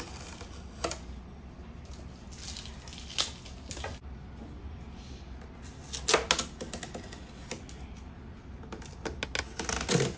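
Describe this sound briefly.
Adhesive tape strips being peeled off the stainless steel housing of an air fryer by hand.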